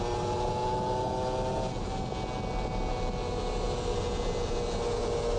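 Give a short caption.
Kawasaki Ninja 150 two-stroke single-cylinder engine running under way, heard from the rider's seat.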